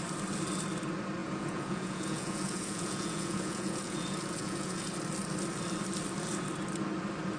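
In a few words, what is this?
hot horseshoe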